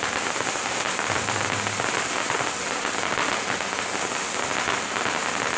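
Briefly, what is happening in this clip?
A Bright Star Wizards Wands hand-held firework fountain burning: a steady hiss of spraying sparks, dense with fine crackling.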